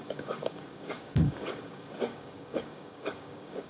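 Crunchy potato chips being chewed, a mouthful of three folded together: small irregular crackles, with one sharp, louder thud about one and a half seconds in.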